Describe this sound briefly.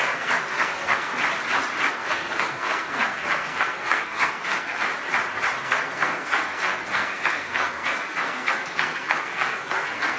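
Audience applauding after the performance.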